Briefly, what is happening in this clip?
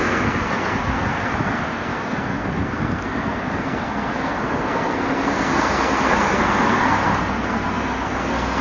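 Road traffic noise from cars on a main road, steady throughout, swelling a few times as individual cars go past.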